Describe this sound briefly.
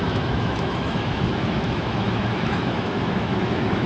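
Cessna Citation CJ1's twin Williams FJ44 turbofans running at low power during the landing rollout: a steady rushing jet noise with a faint high whine.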